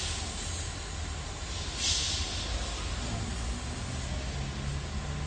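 Angle grinder cutting through the steel of a stadium roof structure at a distance, heard as two hissing bursts, one near the start and one about one and a half seconds in, over a steady low rumble. A faint low engine-like hum comes in about three seconds in.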